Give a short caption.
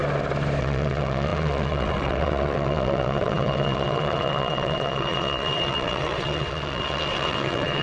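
PZL-Świdnik W-3A Sokol helicopter in flight, its rotor beat and twin turboshaft engines running steadily with a thin high turbine whine. The low rotor sound swells and eases a little as it manoeuvres.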